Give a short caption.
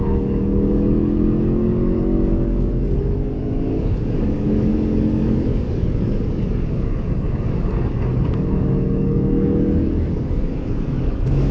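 A Ford Focus RS's turbocharged engine under hard acceleration on a race track, heard from inside the cabin.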